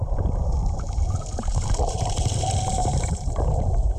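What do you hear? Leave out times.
Water sloshing and gurgling around a submerged camera in shallow Lake Superior water: a muffled, continuous wash with a low rumble. A few sharp clicks come through now and then.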